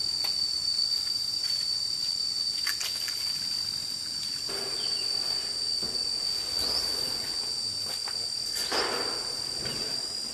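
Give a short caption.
Insects keeping up a steady, shrill, high-pitched drone.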